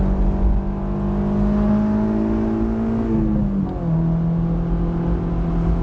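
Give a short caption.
Honda S2000's 2.2-litre four-cylinder engine running hard on a twisty road, its note holding steady for stretches and dropping or rising several times as the revs change with gear changes and throttle. Steady wind and road rush underneath, open-top.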